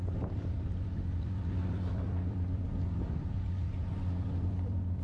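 Fishing boat's engine running with a steady low hum, with a single light click near the end.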